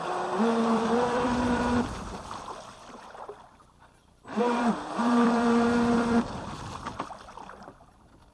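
Radio-controlled jet ski's 3660 brushless inrunner motor and KMB Jet 28 jet pump whining under throttle, with water rushing. There are two bursts of throttle, each a steady two-note whine that steps up in pitch. Between the bursts and near the end the sound falls away as the craft coasts.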